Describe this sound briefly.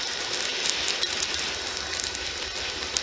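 Moped's small engine running under way.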